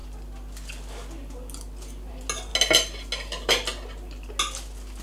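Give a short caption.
Metal forks and spoons clinking and scraping against ceramic dinner plates as two people eat. The clicks come irregularly.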